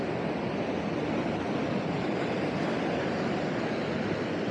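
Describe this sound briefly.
Steady ocean surf washing onto the beach, mixed with wind rumbling on the microphone.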